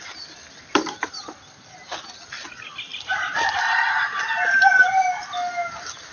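A rooster crows once, a long call of about three seconds starting around halfway through, after a couple of sharp clicks near the start.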